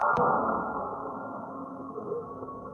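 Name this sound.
slowed audio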